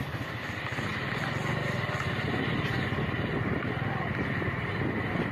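A small vehicle engine running steadily with a fast low pulsing while riding along, a steady high-pitched tone over it and a few light knocks.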